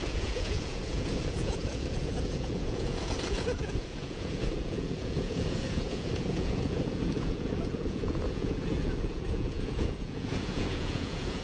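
Wooden roller coaster train running along its track, heard from a rider's seat: a loud, steady rumble and clatter.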